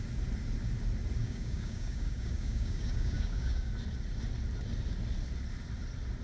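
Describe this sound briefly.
Ford F-150 pickup truck driving slowly on a dirt road, heard from inside the cab: a steady, low engine and tyre rumble.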